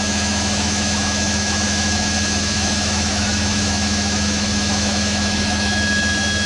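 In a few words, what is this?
table saw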